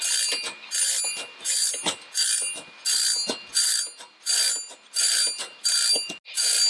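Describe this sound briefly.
Sawmill bandsaw-blade sharpener grinding the teeth one after another with its CBN wheel.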